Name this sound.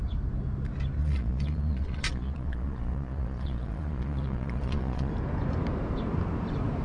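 traffic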